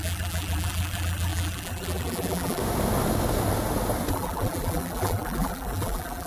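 Single piston engine of a small propeller airplane running at low power while taxiing, heard from inside the cabin as a steady drone. The engine note changes about a third of the way in and grows a little quieter near the end.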